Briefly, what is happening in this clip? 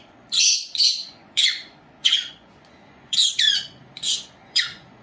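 Lovebird calling: sharp, high-pitched chirps in quick clusters of a few at a time.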